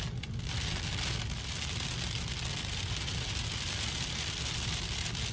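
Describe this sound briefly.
Steady low rumble of a car driving on a wet road, with heavy rain hitting the roof and windshield, heard from inside the cabin.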